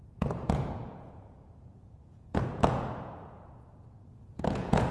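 Body percussion from a group of singers patting their chests in unison: a pair of thumps about a third of a second apart, repeated three times at two-second intervals, each ringing on in a reverberant church.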